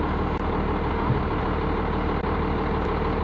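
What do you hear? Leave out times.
School bus engine idling steadily.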